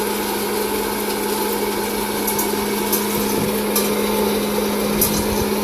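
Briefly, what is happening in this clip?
Hot-air popcorn popper's fan motor running steadily with a constant hum.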